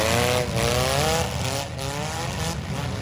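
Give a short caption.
Several demolition-derby compact cars with engines revving hard and rising and falling in pitch as they push and ram one another, with repeated sharp crunches of metal hitting metal scattered throughout.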